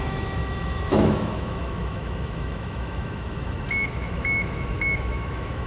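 Amada FBD-5020 hydraulic press brake humming steadily with its hydraulic unit running, with a sharp clunk about half a second in. Near the end come three short beeps from the control panel keypad as buttons are pressed, about half a second apart.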